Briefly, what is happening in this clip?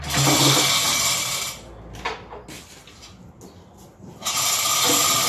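Hand-operated chain hoist being worked.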